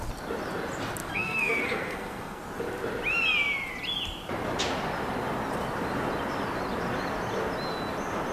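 A sharp tap just after the start, then two shrill bird calls, each a short falling whistle, about one and a half and three and a half seconds in. After that a steady outdoor hiss, with faint high chirps near the end.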